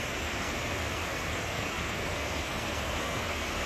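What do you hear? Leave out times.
River water rushing steadily, an even loud wash with a low rumble underneath.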